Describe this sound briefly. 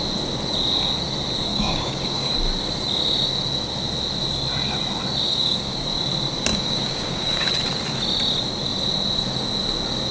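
Steady high-pitched insect chorus of crickets or katydids trilling in the woods, pulsing slightly, with a few faint ticks.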